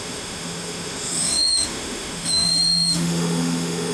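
Russian hound howling ('singing'): two drawn-out, steady high notes, the first starting about a second in and the second about two and a half seconds in, with a short pause between them.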